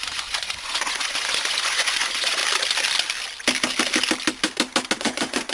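Sodium bicarbonate powder poured from a cardboard box into a chest freezer full of water, a hissing splash with scattered clicks. About three and a half seconds in, it gives way to a fast, even run of sharp knocks, about five a second.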